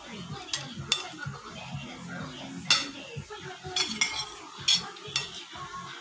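Stainless-steel spoon and fork clinking against ceramic plates while serving noodles. There is a string of sharp clinks, the loudest about two and a half seconds in.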